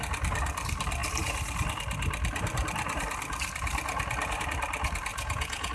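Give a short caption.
Small outrigger fishing boat's engine running steadily under way, with a few sharp knocks now and then.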